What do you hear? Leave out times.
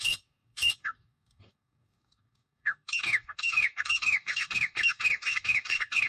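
Female grey francolin calling.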